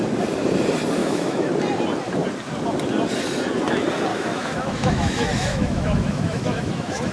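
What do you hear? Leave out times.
Wind buffeting the microphone.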